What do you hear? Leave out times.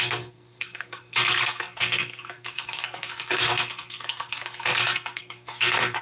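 Typing on a computer keyboard: short runs of quick keystrokes with brief pauses between them.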